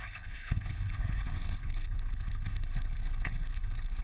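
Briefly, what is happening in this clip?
ATV engine.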